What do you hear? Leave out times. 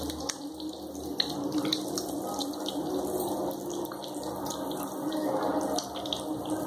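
Oil sizzling steadily around halved boiled eggs frying in masala in a steel kadai, with many small pops and crackles.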